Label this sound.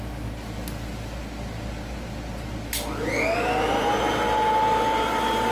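vacuum cleaner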